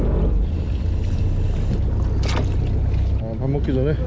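Steady low rumble of a small fishing boat's engine, with wind on the microphone. There is a brief sharp clatter about halfway through.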